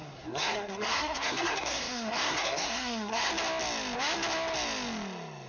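Lamborghini Gallardo's naturally aspirated V10, fitted with IPE headers, decat pipes and a Capristo back box, revved hard four times in quick succession with the car standing still. Each rev climbs sharply in pitch, holds for a moment and falls back; the last falls away slowly.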